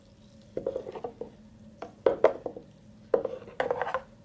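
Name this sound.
spoon stirring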